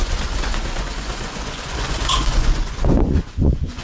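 Wing beats of a green Amazon parrot flying right past the microphone, a loud, rumbling rush of air. A brief high note comes about two seconds in.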